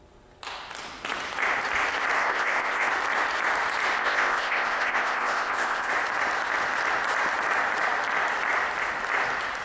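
Audience applauding at the end of a piece: a few claps start about half a second in, swell to full applause within a second, hold steady, then die away near the end.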